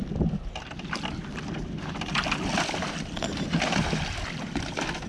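Wind rumbling on the microphone, with scattered sharp clicks and knocks from hands working the launch cart's winch and fittings, busiest in the middle.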